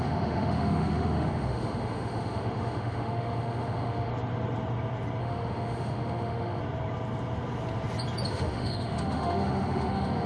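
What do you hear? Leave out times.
Inside the cabin of a Neoplan AN459 articulated bus.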